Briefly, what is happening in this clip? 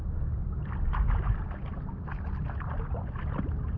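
A hooked Pacific porgy (mojarra) splashing and thrashing at the water's surface as it is reeled in, over a steady low rumble of wind on the microphone. The splashing comes in two spells.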